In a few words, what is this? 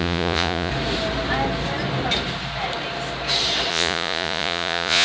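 bus engine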